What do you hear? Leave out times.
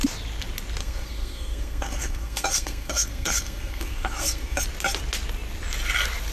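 Meat and vegetables frying in a saj pan, with a metal utensil stirring and clinking against the pan.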